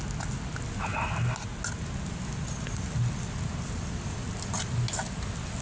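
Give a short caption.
Fried rice sizzling in a metal pot over a wood fire while a metal utensil stirs it, scraping and knocking against the pot.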